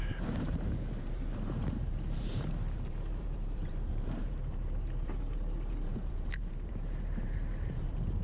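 Wind buffeting the microphone over the steady low rumble of a boat at sea, with a single sharp click about six and a half seconds in.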